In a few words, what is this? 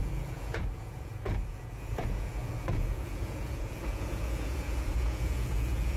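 truck controls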